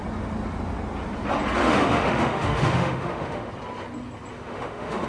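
Large mining wheel loader's diesel engine running as it loads a dump truck. It grows louder and noisier for about a second, about one and a half seconds in.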